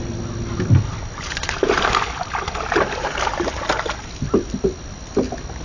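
Electric trolling motor humming, cutting off about half a second in. Then a small largemouth bass splashes and thrashes at the surface as it is reeled in and swung aboard, with a few knocks against the boat.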